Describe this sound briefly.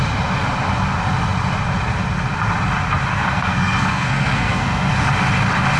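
Gleaner S68 combine harvesting corn and unloading grain into a tractor-pulled grain cart running alongside.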